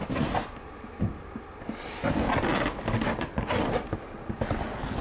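Cardboard shipping box being lifted and turned over in the hands: faint scraping and rubbing of cardboard with a few light knocks, busiest from about two to four and a half seconds in.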